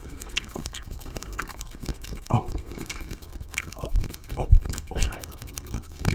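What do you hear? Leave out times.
Close-miked ASMR haircut sounds: a comb and hands moving around a condenser microphone make dense, irregular crackles, clicks and rustles without pause.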